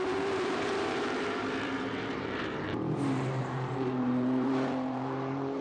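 Prototype race cars passing at speed, one after another, their engines accelerating. The pitch climbs steadily, with an upshift a little over three and a half seconds in.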